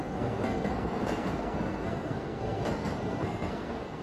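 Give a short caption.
Pullman Standard R46 subway train starting away from the platform.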